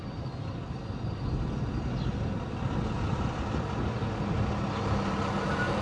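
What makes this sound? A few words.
diesel locomotive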